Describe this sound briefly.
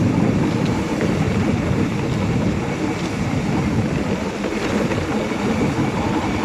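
Mountain bike rolling along a dirt and gravel trail: steady tyre rumble with small clicks and rattles from the bike.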